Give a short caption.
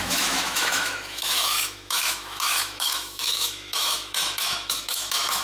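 Steel spoon scraping and tapping against a metal tray as it presses and smooths ajwain laddu mixture flat.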